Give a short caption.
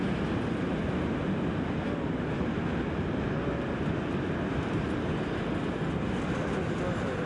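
Freight train of tank wagons running past, a steady noise of wheels on the rails.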